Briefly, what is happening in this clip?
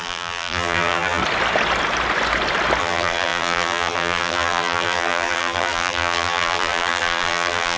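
Hot oil bubbling and sizzling vigorously around a whole turkey in a large aluminium fry pot over a propane burner.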